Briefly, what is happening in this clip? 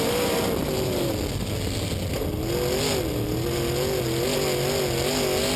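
Race car engine heard from inside the cockpit, at full racing load.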